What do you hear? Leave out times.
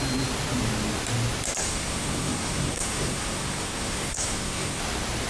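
Scattered clicks from a computer mouse and keyboard.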